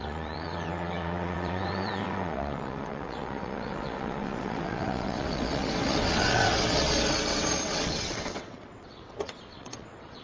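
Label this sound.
vehicle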